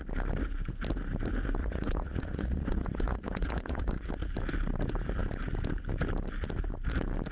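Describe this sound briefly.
Heavy wind buffeting on an action camera's microphone mixed with rushing, splashing water as a wakeboard is towed at speed. Loud and steady throughout, with a constant rapid flutter.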